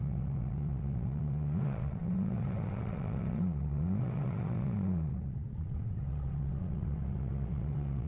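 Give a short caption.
Sand rail's engine running steadily while the buggy rolls over sand.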